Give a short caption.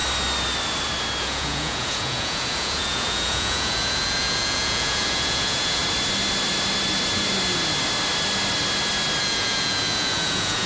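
Loud rush of wind over an onboard camera on a radio-controlled F3F slope-racing glider in fast flight, with a high airflow whistle that slowly slides up and down in pitch.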